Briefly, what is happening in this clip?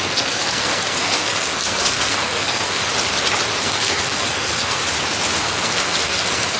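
Steady rain falling, an even hiss with frequent sharp ticks of single drops striking close by.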